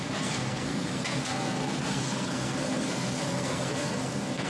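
Steady mechanical hum with a few light clicks in the first two seconds.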